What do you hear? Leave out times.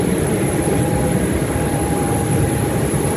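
Steady jet-turbine whine and rush of a parked jet airliner on the apron.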